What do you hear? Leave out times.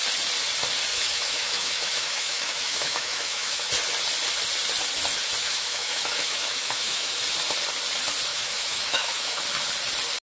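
Small fish frying in hot oil in a wok.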